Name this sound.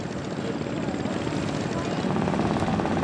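boat engine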